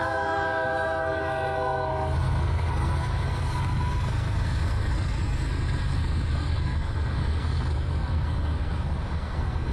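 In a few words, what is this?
freight train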